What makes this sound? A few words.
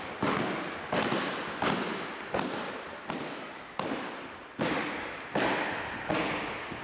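kick shield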